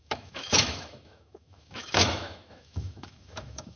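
Steel bar of a home-built salmon ladder jumped upward and landing in its rung brackets on a plywood wall: four knocks over about three seconds, the second and third loudest.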